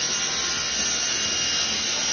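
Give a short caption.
Table saw running and crosscutting a glued-up hardwood panel into strips, a steady sawing noise.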